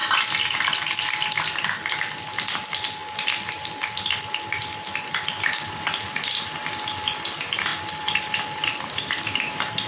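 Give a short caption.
Hot oil sizzling and crackling around a batter-coated anchovy as it deep-fries in a pan, a dense, continuous patter of small pops.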